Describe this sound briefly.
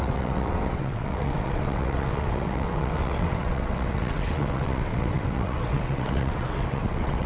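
Motorcycle engine under way.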